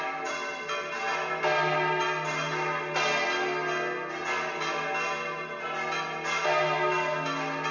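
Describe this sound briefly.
Church bells swung full circle in the Spanish volteo style, several bells striking in dense, overlapping peals.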